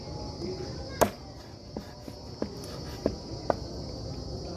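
Large knife chopping raw mongoose meat on a wooden chopping block: five sharp knocks at uneven intervals, the first, about a second in, the loudest. A steady high-pitched insect drone runs underneath.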